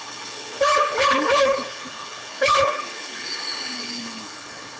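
A beagle barking four times, three quick barks about a second in and one more near the three-second mark, over a vacuum cleaner running steadily.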